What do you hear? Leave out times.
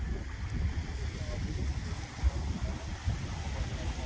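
Small waves washing up a pebble beach, the water rolling the loose stones, under a steady low rumble.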